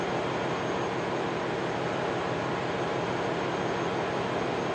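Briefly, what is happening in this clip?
Steady, loud machinery noise of a ship's engine room: a constant dense rumble and hiss with steady hum tones running throughout.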